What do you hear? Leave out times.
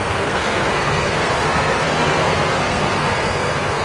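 Steady rush of road traffic, with trucks and cars passing on a road.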